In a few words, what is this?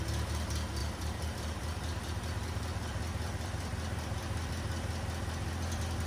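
tractor engine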